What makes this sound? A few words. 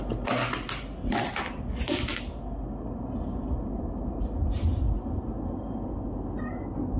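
plastic container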